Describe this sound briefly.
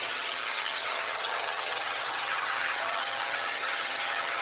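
Aerobatic propeller plane's piston engine running loud at high power, its note sliding in pitch as the plane climbs and manoeuvres.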